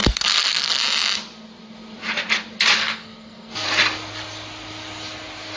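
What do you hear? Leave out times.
MIG welding a bolt.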